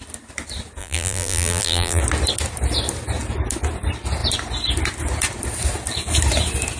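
Wood fire burning in a rocket stove's feed chamber: the burning sticks give off scattered sharp pops and crackles over a steady low rumble.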